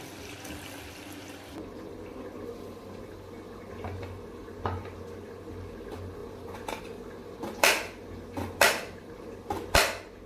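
Knife slicing a cucumber on a ceramic plate: a few faint taps, then three sharp clicks of the blade striking the plate about a second apart, over a steady low hum.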